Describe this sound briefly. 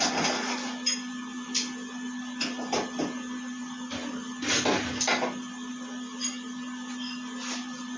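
Scattered metallic clanks and clatters of hand tools and parts being handled and set down, about a dozen knocks spread irregularly.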